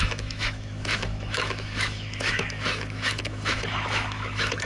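Baitcasting reel being cranked during a retrieve: irregular clicks and ticks from the reel and rod handling, becoming a quick run of rapid ticks near the end.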